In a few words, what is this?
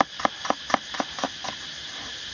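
cleaver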